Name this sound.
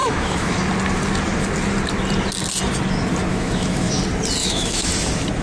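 monkey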